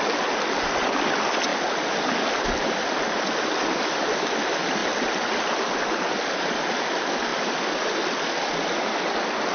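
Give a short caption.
Creek water flowing: a steady, continuous rush of running water.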